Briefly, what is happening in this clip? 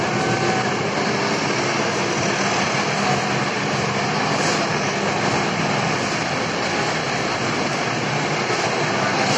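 Steady rumbling noise with faint voices in the background.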